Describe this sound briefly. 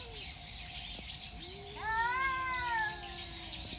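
Two cats yowling at each other.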